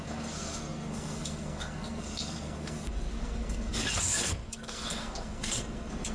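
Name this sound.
handling noise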